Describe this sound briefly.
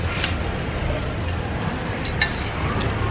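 Metal spoons and forks clinking lightly against ceramic plates a few times, over a steady low background rumble.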